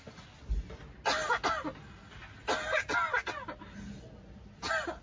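A woman coughing into her hands in three voiced bouts about a second and a half apart, the first two the loudest, with a short low thump just before the first.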